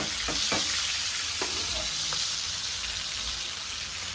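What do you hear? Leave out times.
Pieces of pork frying in hot oil in a frying pan, sizzling steadily.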